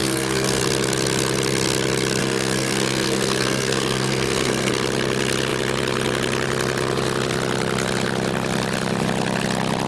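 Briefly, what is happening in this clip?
P-51D Mustang's Packard V-1650-7 Merlin V12 and propeller running steadily at a constant low-power setting.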